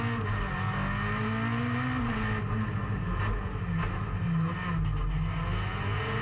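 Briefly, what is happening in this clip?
Renault Clio RS Proto race car's four-cylinder engine, heard from inside the cockpit. It revs up and drops back again and again as the car accelerates, shifts and brakes.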